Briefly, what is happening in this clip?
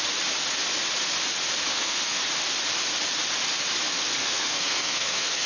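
Waterfall pouring into a rock plunge pool close by: a loud, steady rush of falling water that does not change.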